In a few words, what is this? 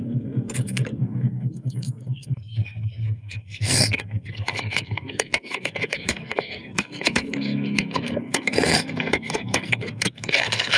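scraping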